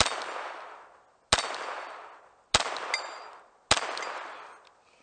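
Four .22 LR pistol shots from a Glock 19 with an Advantage Arms conversion kit, fired at a steady pace about a second and a quarter apart, each followed by a short echo.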